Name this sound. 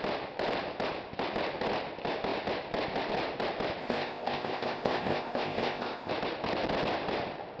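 fireworks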